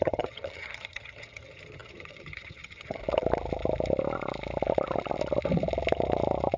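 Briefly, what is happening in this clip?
Muffled underwater sound from a camera held below the surface: water sloshing and bubbling against it with a crackly rush.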